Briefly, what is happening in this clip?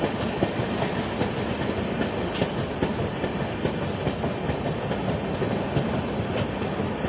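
Kota–Patna Express passenger train passing at speed close by.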